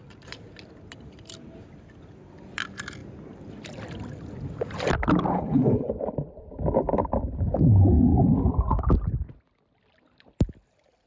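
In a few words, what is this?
water splashing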